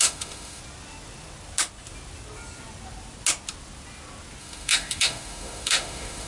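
Six sharp clicks at uneven intervals of about a second or less: a Telequipment D43 oscilloscope's rotary front-panel selector knob being clicked from one position to the next, changing the trace's range.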